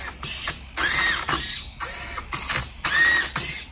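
Motors of a 3D-printed Rubik's Cube solving robot running as its grippers turn the cube, in a series of short bursts, each whine rising and then falling in pitch.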